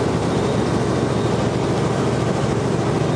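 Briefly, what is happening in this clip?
Cabin noise of a Robinson R44 Clipper II helicopter in flight: its six-cylinder Lycoming piston engine and rotors running with a loud, steady drone and a constant low hum.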